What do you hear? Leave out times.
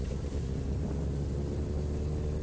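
Benelli 600 motorcycle's inline-four engine running on the move, its pitch rising and falling again and again as it accelerates and shifts through the gears, over a heavy steady low rumble.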